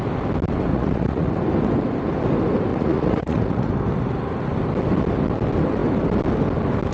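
Motorcycle being ridden at a steady speed: the engine running under a steady rush of road and wind noise, with a brief dip about three seconds in.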